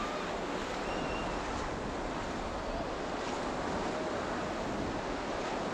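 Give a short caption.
Small sea waves breaking and washing up the shallow shore: a steady rush of surf, with faint shouts and voices of bathers now and then.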